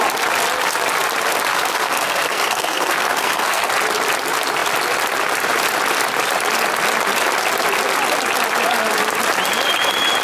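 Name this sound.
audience applause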